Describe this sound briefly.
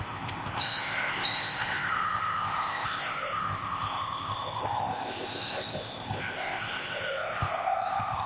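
Echoing ambience of a hall full of indoor volleyball courts.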